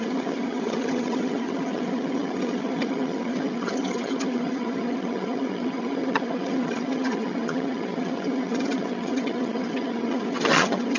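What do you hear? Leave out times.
Hand wet-sanding the plastic dome of a Code 3 MX7000 lightbar: a soft, wet rubbing over a steady background hum.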